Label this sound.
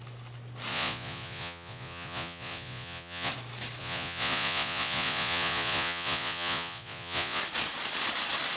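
plastic bag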